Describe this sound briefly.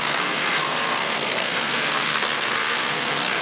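Engines of a pack of racing quad bikes revving together as they climb the sand dunes: a dense, continuous mix of engine notes rising and falling with the throttle.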